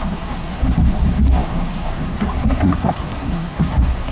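Irregular low knocks and rumbling from a small aluminium boat's hull, typical of river water slapping against it.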